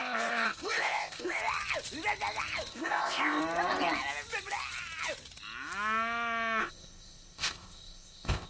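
Loud, drawn-out animal calls, several in a row: a long call at the start, a string of shorter wavering calls, then another long call, with a faint steady high tone behind.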